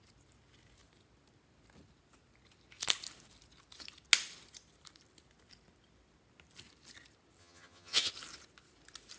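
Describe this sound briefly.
Clear glitter slime full of foam beads being stretched, pressed and squished by hand: irregular sticky crackles and sharp popping snaps, coming in bunches with quieter pauses between.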